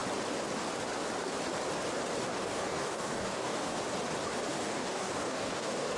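Steady, even rushing of a river flowing, with no change in level.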